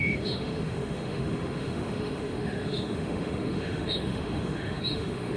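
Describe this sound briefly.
Bird calls.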